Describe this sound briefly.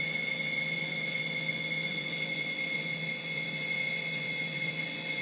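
T2000 running during a cold start, giving a steady high-pitched whine made of several tones that drift slowly down in pitch.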